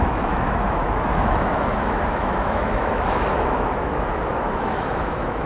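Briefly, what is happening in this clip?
Steady, distant noise of airliner jet engines at low taxi thrust, a low rumble under an even hiss, as an Airbus A319 turns onto the runway to line up.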